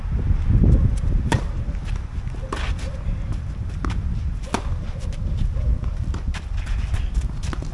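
A tennis rally: sharp, irregular pops of the ball struck by racquets and bouncing on the court, with scuffing footsteps, over a steady low rumble.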